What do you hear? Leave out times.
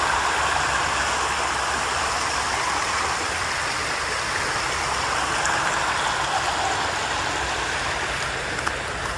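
Shallow river running over rocks.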